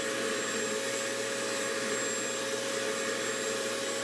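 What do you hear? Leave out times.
RevAir reverse-air hair dryer running steadily, its wand sucking in a section of wet hair and drying it. A loud, even rush of air with a steady whine through it.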